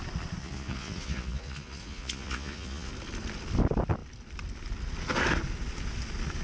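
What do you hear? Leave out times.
Mountain bike riding fast down a dirt forest trail: steady rush of wind on the microphone and tyre noise, with frequent knocks and rattles as the bike goes over roots and bumps.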